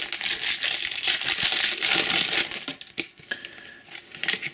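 Foil Match Attax trading-card pack being crinkled and torn open: a dense crackling for about three seconds, then a few fainter rustles and clicks.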